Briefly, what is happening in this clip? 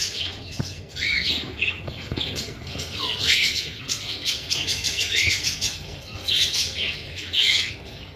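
Budgerigars chirping and chattering without a break, many high calls overlapping.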